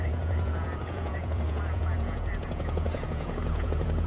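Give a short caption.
A low, steady rumble that throbs without letup, like a motor or rotor running, under faint background voices.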